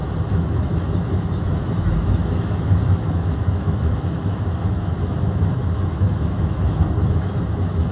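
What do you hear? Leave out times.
Heavy diesel machinery running steadily at a stone-crushing yard: a low, even engine rumble with a noisy hiss above it.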